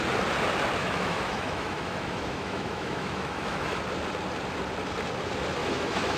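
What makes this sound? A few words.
waves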